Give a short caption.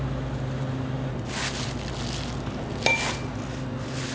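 Thick 200 g hamburger patties sizzling as they cook.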